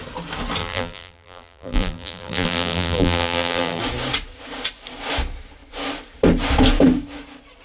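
Wheelbarrow of wet cement mix being tipped out: a loud rushing slide of the mix pouring from the tray, then several sharp knocks of the barrow, three in quick succession and one more just before the end.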